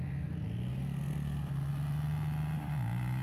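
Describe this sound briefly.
ATV (quad bike) engines running and revving as they ride on snow, the pitch rising and falling with the throttle.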